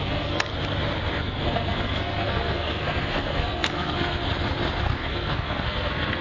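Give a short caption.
An engine accelerating hard, its pitch climbing with one gear change, cuts off suddenly.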